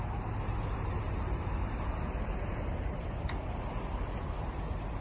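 Fowler A4 steam traction engine hauling a long road train of lorries under load, heard as a steady rumble with faint regular ticks.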